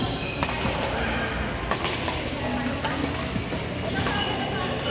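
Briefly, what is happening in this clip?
Badminton play in an indoor court.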